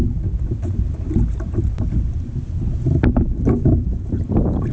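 Wind buffeting the camera microphone on a kayak on choppy water, with water lapping and slapping against the hull and a cluster of small knocks and splashes about three seconds in.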